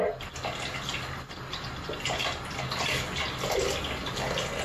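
Liquid flan mixture poured slowly in a thin stream from a jug into a steel pot of milk, trickling and dripping, with a few soft clicks from the spoon and jug.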